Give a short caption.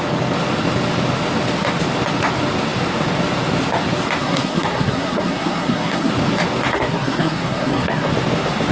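Kitchen work: scattered, irregular knocks and clinks of utensils and dishes over a steady background hum.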